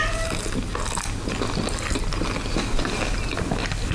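Close-up chewing of a tempura-battered sushi roll: irregular small crunches and mouth clicks.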